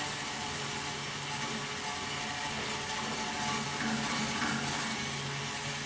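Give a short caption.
Angle grinder grinding down fresh welds on an 18-gauge steel repair panel.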